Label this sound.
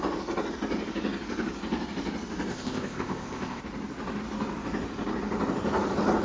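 steam train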